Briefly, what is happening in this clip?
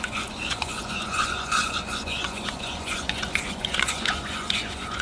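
Silicone spatula stirring a thin custard base of egg yolk, sugar, cornstarch and hot milk in a saucepan.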